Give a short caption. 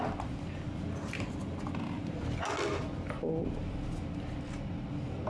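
Kukirin G3 electric scooter's rubber-topped deck cover plate being handled and fitted over the battery bay: short scrapes and knocks of the plate against the frame.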